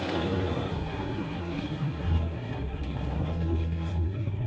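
Low, steady engine rumble of a motor vehicle, its higher hiss fading after about two seconds.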